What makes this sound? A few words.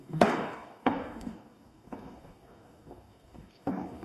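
footsteps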